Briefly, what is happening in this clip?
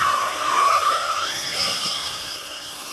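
Brushless electric motor of a Redcat Blackout XTE RC truck whining as it accelerates across grass.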